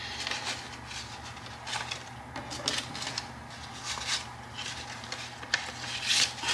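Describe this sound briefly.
Paper banknotes rustling and flicking in the hands as they are pulled from a clear plastic cash envelope and sorted for counting. The sound comes as many short, quiet, irregular rustles.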